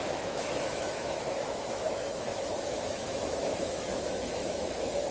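Steady rumble of a Falcon Heavy rocket's engines heard from far off during its climb.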